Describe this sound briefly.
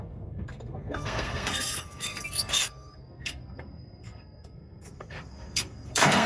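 Freightliner Cascadia's starter being cranked with a loose cable terminal.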